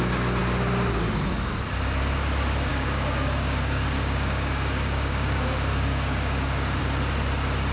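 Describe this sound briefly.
Bobcat S250 skid steer's diesel engine running under throttle while it works.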